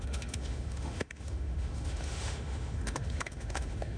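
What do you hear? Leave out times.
Shallow creek water flowing and sloshing steadily, with a few sharp knocks and clicks.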